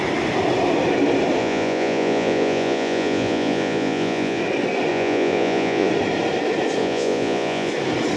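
A freight train's open wagons rolling past close by at speed: a loud, steady rumble of wheels on the rails, with a few clicks about six and a half to seven and a half seconds in.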